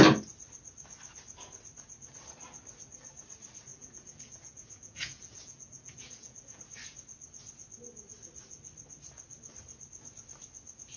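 A cricket trilling steadily in a high, finely pulsed note. There is a short loud knock just after the start, and faint rustles and clicks of fabric being handled.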